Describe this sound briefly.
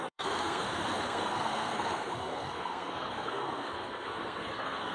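Small sea waves washing in over a shallow sandy shore.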